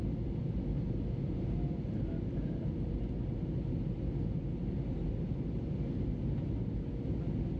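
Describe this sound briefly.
Steady cabin noise inside an Airbus A320 in descent: a deep, even rush of airflow and engine noise, with a faint steady hum running through it.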